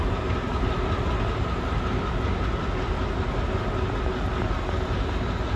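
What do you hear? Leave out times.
EMD GP38 diesel locomotive running light, its engine droning steadily as it moves away, slowly fading. There are a couple of brief metallic clicks along the way.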